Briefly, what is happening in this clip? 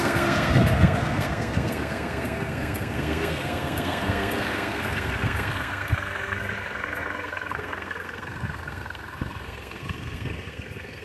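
A van driving past close by at low speed.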